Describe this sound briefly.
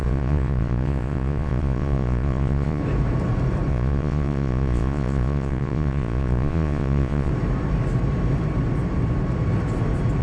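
Steady road and engine noise heard inside a car cruising on a motorway: a deep, even rumble of tyres and wind.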